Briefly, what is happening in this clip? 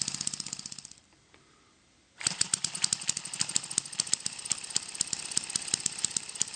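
Eachine ET6 single-cylinder hit-and-miss model engine running: a fast, even mechanical clatter with regular sharper firing strokes.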